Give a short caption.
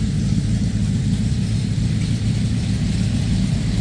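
An engine running steadily at a constant speed: a low, even drone with no revving.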